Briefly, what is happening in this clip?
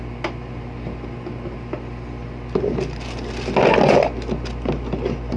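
Hands handling the parts of a disassembled spring airsoft M1911 pistol on a workbench: scattered rubbing and scraping.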